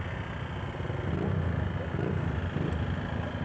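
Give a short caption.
Motorcycle engines idling and pulling away at low speed, the nearest the single-cylinder engine of a Honda CG Fan 150 fitted with an aftermarket Torbal Racing exhaust, running in a steady low rumble that swells a few times as the bikes move off. People's voices talk over it.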